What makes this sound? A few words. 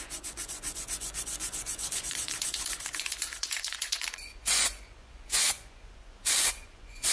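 gas torch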